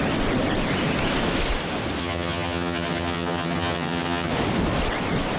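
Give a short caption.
Whitewater of a steep mountain creek rushing loudly and steadily.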